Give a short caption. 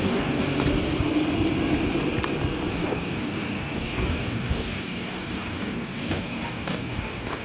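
Steady high-pitched insect chorus, with a low rumble beneath and a few short clicks.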